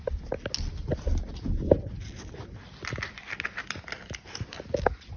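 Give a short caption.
Puppies moving about on a hard floor and licking, making scattered clicks, scuffs and wet licking noises.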